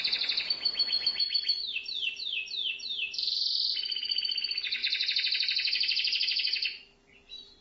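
Canary singing: fast rolling trills and runs of quick falling notes, ending about seven seconds in.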